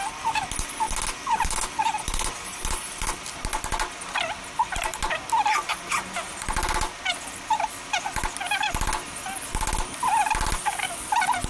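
Repeated sharp knocks of a chisel being struck to cut the blade slot in a small wooden hand plane's block, irregularly spaced, some single and some in quick runs of blows. Short high squeaky chirps come between the knocks.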